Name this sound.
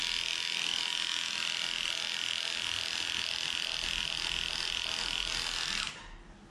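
hair clipper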